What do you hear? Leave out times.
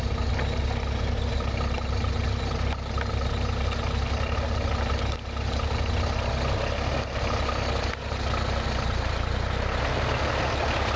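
Off-road 4x4's engine running steadily at low revs.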